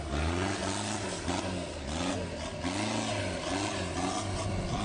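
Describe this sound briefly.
Diesel engine of an off-road 4x4 competition truck revving hard over and over.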